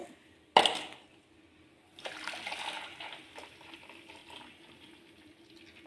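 A sharp metallic clink about half a second in. Then sugarcane juice is poured from a steel bowl into a steel basin, a steady splashing pour that slowly tapers off.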